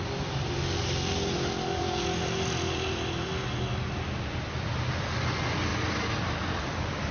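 Steady low hum of a motor vehicle engine running, with street traffic noise that swells for a couple of seconds early on the walk.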